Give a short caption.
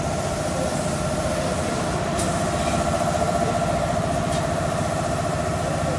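An engine running steadily at idle, an even drone with a low and a mid hum, with a few sharp clicks scattered through it.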